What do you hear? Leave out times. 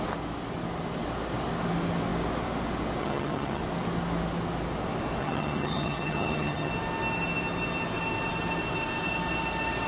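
Metro-North electric multiple-unit train running past and away, a steady rumble of wheels on rails.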